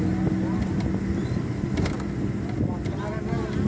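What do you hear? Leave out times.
Bus running at speed on the road: steady engine and road noise with wind rushing past the side window.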